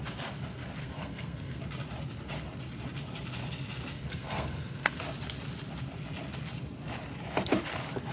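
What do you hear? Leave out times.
Glitter shaken from a plastic shaker bottle onto glue-lined paper in a cardboard box.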